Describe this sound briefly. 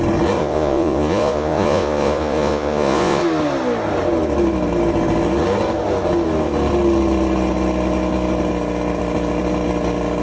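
Mercury two-stroke outboard engine with ADI ignition running on a test stand.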